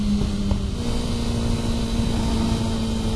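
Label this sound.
motorcycle engine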